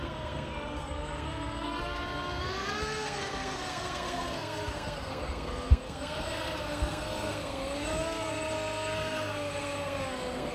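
Electric drive of a 1:6 scale wooden RC Riva Aquarama model speedboat running fast across the water: a motor whine whose pitch rises and falls with throttle as the boat turns and passes. There is a short sharp knock about halfway through.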